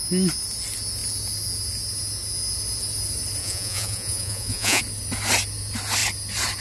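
Insects trilling steadily over a low steady hum, with a brief murmur from the man near the start. From about five seconds in comes a run of short scuffs and rustles as a white plastic lawn chair is handled.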